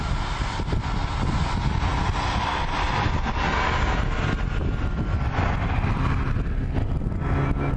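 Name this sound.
snowmobile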